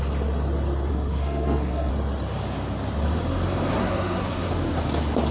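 Low steady rumble of a motor vehicle engine or road traffic, its pitch shifting slightly about halfway through, with one sharp click near the end.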